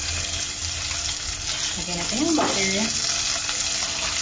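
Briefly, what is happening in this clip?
Sliced red onions frying in hot oil in a pan, a steady sizzle.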